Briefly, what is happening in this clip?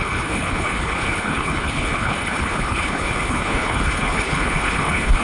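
Steady rushing of the Lava Falls whitewater on the Colorado River, heard from a raft drifting toward the rapid.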